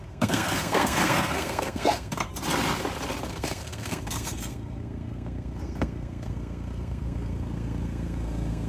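Ice being scooped from a cooler into a plastic cup: about four seconds of crunching and clattering with sharp clicks. After it, a low engine hum of a passing vehicle grows louder near the end.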